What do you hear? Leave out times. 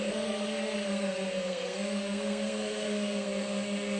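Motors and propellers of an iFlight Titan DC5 five-inch FPV quadcopter humming steadily, as picked up by the onboard DJI Air Unit, the pitch wavering slightly with throttle.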